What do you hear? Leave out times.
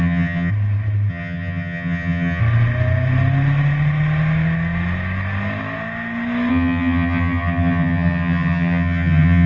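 BMW S1000RR inline-four engine running at track speed under steady wind rush.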